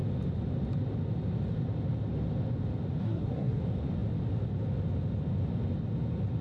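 Airliner's underwing jet engines running loud and steady during takeoff, heard from inside the cabin: a dense low rumble with a thin high whine above it.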